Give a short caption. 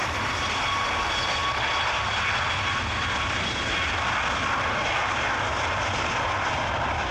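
A Boeing 737's twin jet engines spooling up for takeoff.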